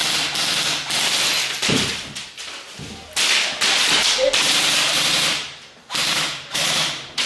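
Airsoft gun firing several full-auto bursts, a rapid clatter. The longest bursts run about two seconds each, and shorter ones come near the end.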